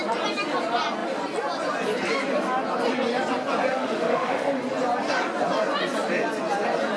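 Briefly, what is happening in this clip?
Indistinct chatter of many voices at once, with no single speaker clear: spectators on the sideline and young rugby players talking and calling out.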